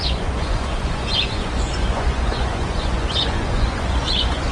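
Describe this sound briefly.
Short, high bird calls at irregular intervals over steady outdoor background noise.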